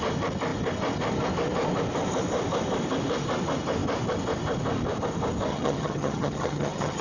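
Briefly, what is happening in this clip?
BR Standard Class 4MT 4-6-0 two-cylinder steam locomotive No. 75029 'The Green Knight' running at the head of its train, heard from a coach behind, its exhaust beats and the coaches' wheels on the rails making a steady fast rhythm with a hiss over it.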